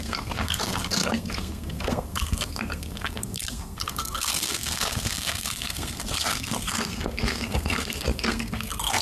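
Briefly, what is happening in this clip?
Close-miked crunching and chewing of crispy seasoned fried chicken (bhc Bburinkle): many sharp, irregular crunches of the coating as it is bitten and chewed, with wet mouth sounds.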